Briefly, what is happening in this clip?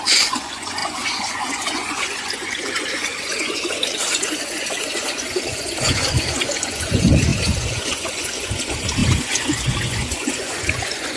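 Shallow stream trickling over stones and gravel.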